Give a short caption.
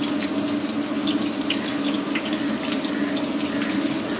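Gram-flour (besan) pakoras deep-frying in a wok of hot oil: a steady sizzle full of small crackles and pops, over a steady low hum.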